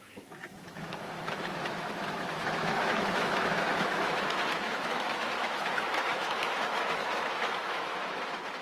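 H0-scale model train running on the layout's track: a dense rattle of wheels clicking over the rails that builds up about half a second in and then holds steady.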